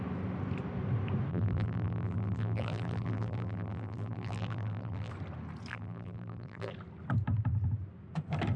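Kayak being paddled on a river: a steady wash of water noise with intermittent paddle strokes, and a few louder thumps near the end.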